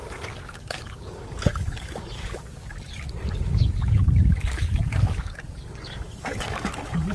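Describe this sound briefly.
Shallow muddy water splashing and sloshing as a plastic basket is scooped through it and a person wades, with trickling and dripping between scoops.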